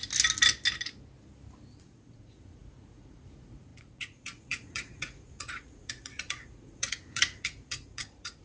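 Chocolate coins poured from a bowl, clattering together and onto the ceramic bowl in a quick cluster for about a second and a half. Later a metal spoon stirs the melted chocolate and cream ganache, clinking against the ceramic bowl in a run of light clicks, about four a second.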